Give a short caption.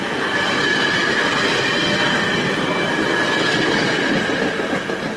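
VIA Rail P42DC-hauled passenger train passing. The locomotive's diesel engine is heard first, with regular wheel clicks.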